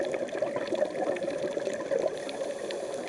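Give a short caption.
Scuba regulator breathing recorded underwater.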